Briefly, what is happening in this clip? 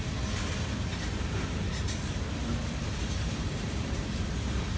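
Norfolk Southern freight train rolling past, its cars making a steady heavy rumble.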